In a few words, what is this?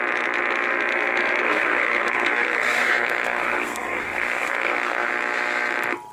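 radio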